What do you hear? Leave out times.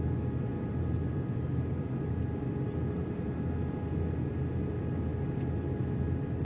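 Airbus A319 cabin noise heard from a window seat over the wing, in descent: a steady drone of engines and airflow with several faint engine tones slowly drifting in pitch.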